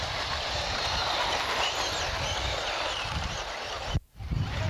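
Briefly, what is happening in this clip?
Electric radio-controlled off-road buggies racing, their motors whining in high tones that rise and fall as they speed up and slow, over a low, uneven rumble.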